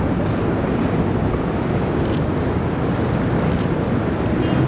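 Steady urban traffic din, a continuous low rumble of road noise with no distinct vehicle standing out, and a couple of faint clicks midway.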